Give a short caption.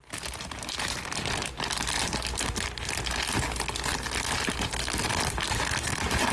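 Plastic packaging and bubble wrap crinkling and crumpling as a parcel is handled and opened.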